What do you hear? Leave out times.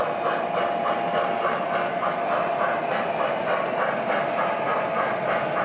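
MTH O-scale model trains running on the layout's track: a steady whirring hum of motors and gears with a fast rhythmic clatter of wheels over the rails.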